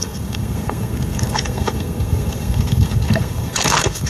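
Flat screwdriver prying the plastic mesh strainer off a fuel pump's pickup: small clicks and ticks of plastic and metal, then a short, louder scrape near the end as the strainer comes free.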